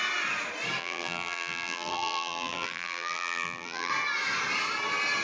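A class of young schoolchildren chanting a prayer aloud together, many loud voices overlapping in unison.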